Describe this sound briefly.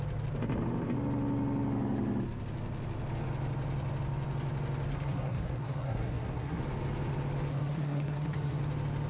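Detroit Diesel engine of a Peterbilt 379 running steadily, with a faint high whistle rising and falling a few times.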